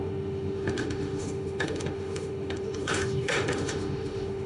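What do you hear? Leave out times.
Kitchen knife chopping onion in a stainless steel plate: irregular taps and clicks of the blade against the metal, some in quick runs, over a steady low hum.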